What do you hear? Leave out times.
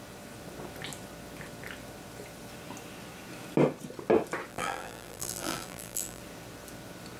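Tableware being handled on a wooden table as a meal starts: a few light clicks.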